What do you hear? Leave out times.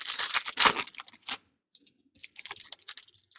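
Foil trading-card pack wrappers being torn open and crinkled by hand, with cards shuffled between tears, in irregular bursts of rustling and crackling.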